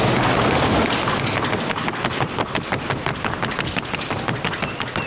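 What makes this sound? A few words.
horse hooves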